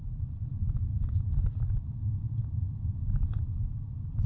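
Car driving on a paved road, heard from inside the cabin: a steady low rumble of engine and tyres, with a few faint light ticks and rattles.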